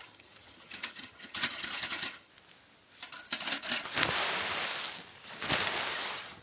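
Handling noise from camping gear: a few sharp clicks and light clinks, a short rustle, then two longer, louder stretches of rustling in the second half.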